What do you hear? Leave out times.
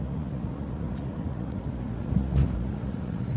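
Car cabin noise while driving: a steady low engine and road rumble.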